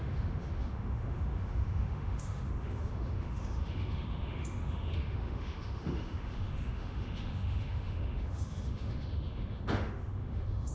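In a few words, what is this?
ambient birdsong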